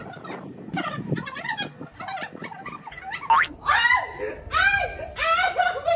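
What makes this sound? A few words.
laughter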